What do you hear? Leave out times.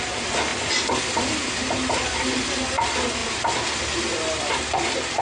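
Knife knocking on a wooden chopping board, about nine slow, uneven strokes, as spring onion is chopped by hand. Under it a steady sizzle of vegetables cooking in a frying pan.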